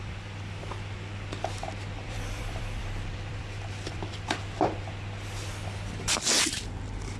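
Small plastic cover caps being handled and pressed into a bicycle child seat's hard plastic handle: two sharp clicks a little past halfway, then a louder click with a short rustle near the end.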